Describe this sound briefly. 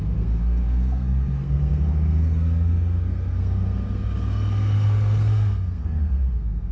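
Mazda MX-5 (NC) with a swapped-in 2.5-litre four-cylinder engine, heard from inside the cabin as it accelerates.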